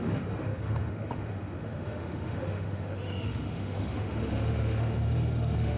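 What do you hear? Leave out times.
A bus engine and road noise heard from inside the moving bus's cabin with its windows open.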